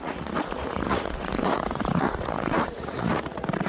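Footsteps crunching on trodden, frozen snow at a walking pace, about two steps a second.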